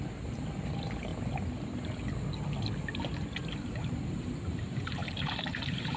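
A nylon cast net being hauled in through shallow river water, with light sloshing and small splashes that thicken toward the end. It builds to a louder rush of water near the end as the bundled net is lifted out and water streams from it, over a steady low rumble.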